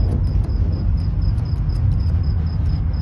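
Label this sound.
scissors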